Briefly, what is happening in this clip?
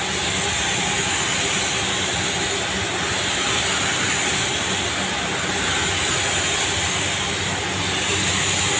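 Compressed air hissing steadily through a gravity-feed paint spray gun as paint is sprayed, over a steady low hum.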